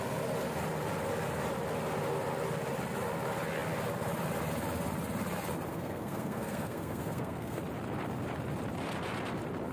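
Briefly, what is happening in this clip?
A Sikorsky UH-60 Black Hawk helicopter running loud at close range: the twin turbine engines whine steadily under the beat of the main and tail rotors.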